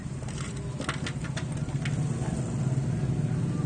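A motor vehicle engine running steadily close by, growing louder from about two seconds in. Several sharp clicks from the plastic packaging tray being handled in the first half.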